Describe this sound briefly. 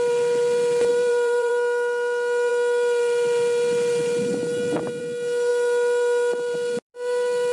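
Small electric motor running with a steady high-pitched whine.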